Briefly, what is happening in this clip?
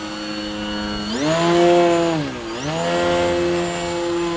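Electric motor and propeller of a Flex Innovations Mamba 10 RC aerobatic plane in flight, with a high motor whine over the propeller buzz. The pitch rises and falls repeatedly as the throttle changes.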